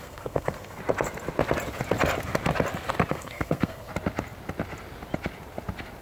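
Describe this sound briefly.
Hoofbeats of a ridden horse moving at speed along a sand track.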